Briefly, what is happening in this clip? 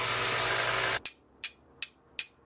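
Belt grinder running with a steady motor hum.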